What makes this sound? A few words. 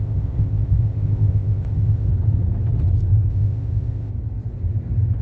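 car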